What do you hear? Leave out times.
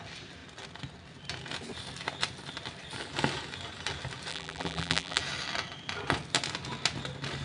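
Corn cobs roasting on a wire rack over a gas burner flame, giving faint, irregular crackles and clicks as the kernels char.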